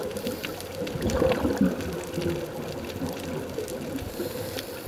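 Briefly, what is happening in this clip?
Scuba diver breathing through a regulator underwater.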